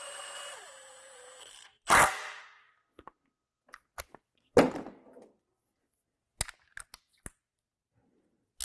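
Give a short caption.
Hand tools clinking and clanking on metal.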